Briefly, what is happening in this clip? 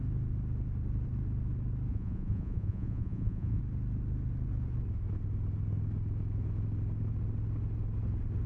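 Indian Chieftain Dark Horse's Thunderstroke 116 air-cooled V-twin running steadily at cruising speed.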